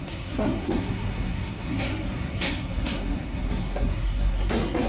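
Laptop plastic top case being handled and unclipped from its base, giving a string of sharp plastic clicks and knocks, the loudest a quick pair near the end, over a steady low hum.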